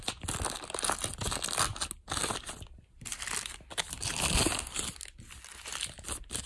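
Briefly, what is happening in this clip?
Soft polyethylene plastic bag being handled and pulled open by hand.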